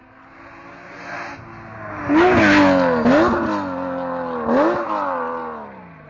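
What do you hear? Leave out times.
Rally cars passing one after another at speed, engines revving high and dropping through gear changes as each goes by; about four passes, loud as each car reaches the spot, with sudden breaks between some of them.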